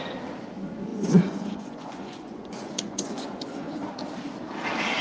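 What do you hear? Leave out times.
Chalk writing on a blackboard.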